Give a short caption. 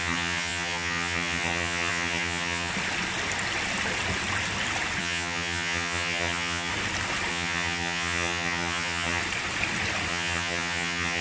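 Steady rush of a shallow stream's flowing water.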